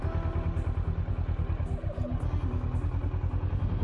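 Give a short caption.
Kawasaki Versys motorcycle's parallel-twin engine running at low revs, an even pulsing beat heard from the rider's seat.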